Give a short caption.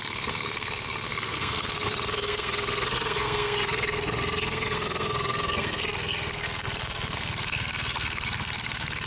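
An engine running steadily at idle with a fast, even beat, with a few light taps over it.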